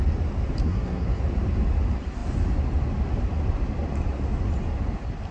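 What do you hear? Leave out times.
Car driving along a road, heard from inside the cabin: a steady, deep rumble of engine and tyre noise.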